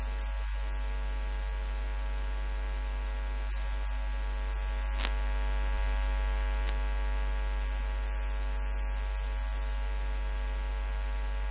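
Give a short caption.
Steady electrical mains hum with a dense stack of overtones, with no speech over it.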